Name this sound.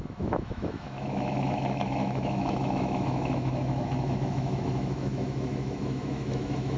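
V8 engine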